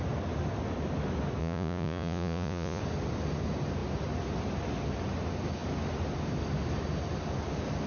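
A ship's engine running with a steady low drone, mixed with the rushing of the churning propeller wake.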